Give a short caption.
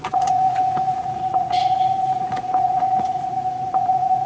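A click.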